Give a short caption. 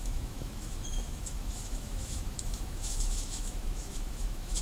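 Light rustling and small clicks of a woven straw bag and the items being packed into it, over a low steady background rumble.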